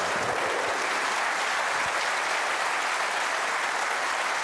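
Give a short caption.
A large studio audience applauding, a dense, steady clapping that holds at one level.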